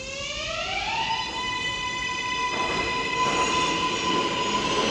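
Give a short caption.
An R143 subway train pulling out of the station.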